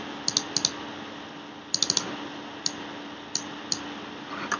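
Computer keyboard keys clicking as numbers are typed into fields: a few quick runs of two to five clicks in the first half, then single clicks about a second into the second half, over a faint steady hum.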